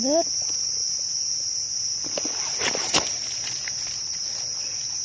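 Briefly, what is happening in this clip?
Steady high-pitched drone of insects in the forest, unbroken throughout.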